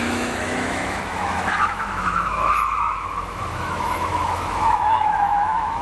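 Dodge Challenger SRT's V8 engine running hard as the car corners through an autocross course, with its tires squealing. The wavering squeal starts about one and a half seconds in and is loudest near the end.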